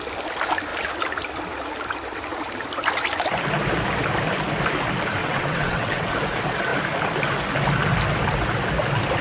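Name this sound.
creek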